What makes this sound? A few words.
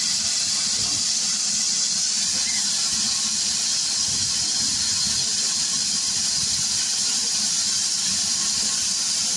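steam locomotive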